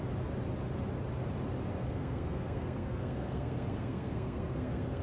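Steady cockpit drone of a Cessna 208B Grand Caravan's single turboprop engine and propeller in flight, a constant low hum under a broad rushing noise.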